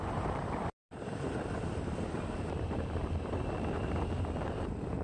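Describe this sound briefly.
Loud rushing wind noise on the microphone over a low vehicle drone, as from a moving vehicle.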